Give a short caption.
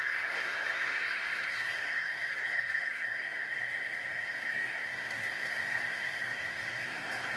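Model train running past.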